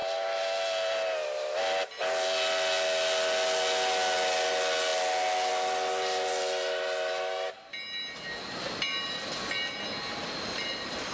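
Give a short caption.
Sierra Railway No. 3, a 4-6-0 steam locomotive.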